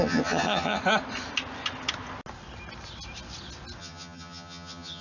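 A man laughing in short, rhythmic bursts for about a second. After that comes a quiet background with faint light ticks.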